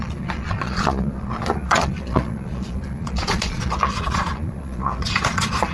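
Hardcover picture book being opened and its pages turned by hand: scattered light paper rustles and small clicks of the cover and pages.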